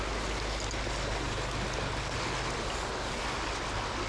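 Steady rush of a fast, shallow freestone stream running over riffles close by, with a low rumble underneath.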